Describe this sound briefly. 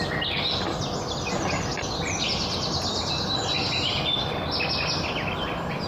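Several songbirds singing in overlapping, varied phrases and fast trills, continuous and fairly loud, over a steady outdoor background.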